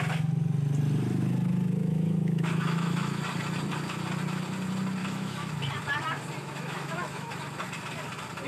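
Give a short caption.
A motor vehicle engine, likely a motorcycle, passing close by.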